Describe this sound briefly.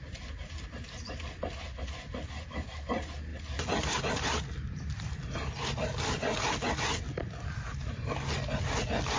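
Bare hands kneading and rubbing a wet herb mixture against the inside of a clay bowl.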